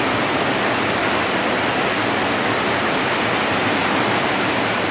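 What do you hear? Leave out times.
Heavy rain falling hard, a steady even hiss.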